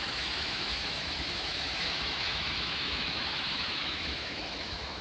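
Small hot-spring waterfall splashing steadily into a rock pool, a continuous rushing hiss of falling water.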